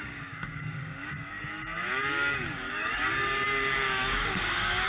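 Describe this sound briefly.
2002 Yamaha SX Viper 700's three-cylinder two-stroke engine heard from the rider's seat, its pitch rising and falling with the throttle over a rush of wind and snow.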